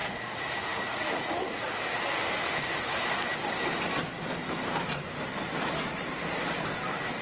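A streetcar rolling past close by on street rails, its wheels rumbling and clattering steadily, with a thin high whine running under it.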